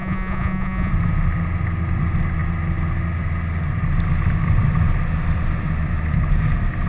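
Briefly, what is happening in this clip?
Vehicle engine running steadily at cruising speed, with wind rushing over the mounted camera's microphone.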